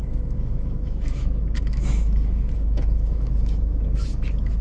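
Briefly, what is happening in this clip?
Biting into and chewing a crispy battered fried chicken wing: repeated short crunches of the coating, over a steady low rumble.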